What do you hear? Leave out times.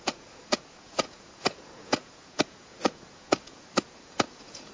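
Hand tapping on a snow shovel blade laid on top of an isolated snow column during an extended column test.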